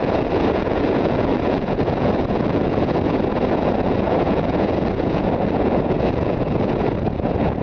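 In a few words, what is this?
wind noise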